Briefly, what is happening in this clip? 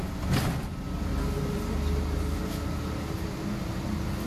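Inside a moving bus: the steady rumble of the drive and road noise.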